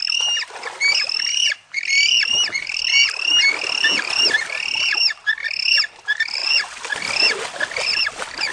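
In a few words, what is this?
sheep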